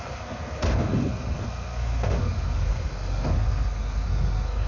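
Heavy diesel earthmoving machinery running with a steady low rumble, broken by four sharp knocks about a second and a quarter apart; the second knock is the loudest.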